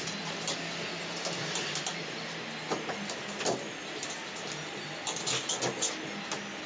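Irregular light clicks and scrapes of a hand tool working along the top edge of a VW bay window bus side window, prying at the window rubber and trim. There is a sharper click a little past the middle and a quick run of clicks near the end.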